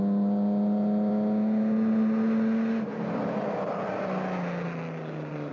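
Off-road race car's engine at high revs, approaching and passing close by. Its pitch rises slightly, then drops about halfway through as it goes past and carries on falling as the car moves away.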